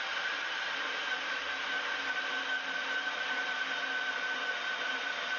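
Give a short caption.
Starter motor cranking a rebuilt Audi RS3 2.5 TFSI five-cylinder engine with its spark plugs out, spinning it over freely to prime the oil, as a steady even whine.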